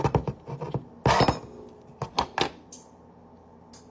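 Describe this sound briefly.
Cardboard tube of crescent roll dough being scraped, pried and knocked with a small hand tool.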